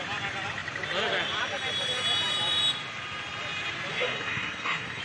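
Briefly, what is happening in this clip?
Background chatter of a crowd of voices.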